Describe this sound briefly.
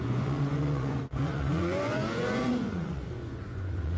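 Snowmobile engine running under throttle while riding through snow, its pitch rising and falling with the throttle.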